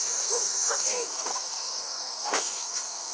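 Steady high-pitched insect chorus, a continuous chirring of crickets, with one sharp click a little past the middle.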